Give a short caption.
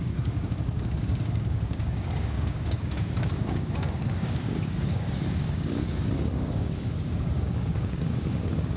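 A procession of motorcycles, cruisers and three-wheeled Can-Am Spyders, riding slowly past one after another. Their engines run in a steady, loud, low drone.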